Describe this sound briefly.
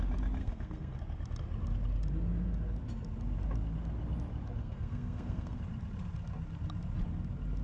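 JCB backhoe loader's diesel engine running under load, its pitch rising and falling again and again as the backhoe arm and bucket are worked.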